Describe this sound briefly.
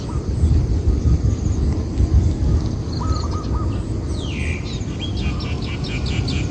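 Several birds calling.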